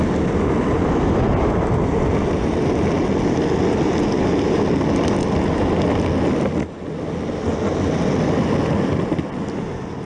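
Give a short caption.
Longboard wheels rolling on a tarmac path. A few sharp knocks and clacks come first.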